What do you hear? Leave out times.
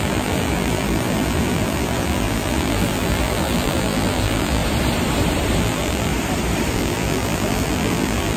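River water rushing over a weir and a small cascade: a steady, unbroken noise.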